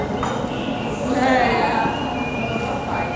Eremitage, Bayreuth, Deutschland - neues Schloss
Eremitage, neues Schloss - olympus ls-5
Bayern, Deutschland, May 2013